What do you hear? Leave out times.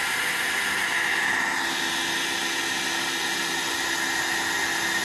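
Handheld hair dryer running steadily on its low setting, blowing air over wet watercolor paper to dry the paint. The rush of air swells and eases slightly as the dryer is moved about over the paper.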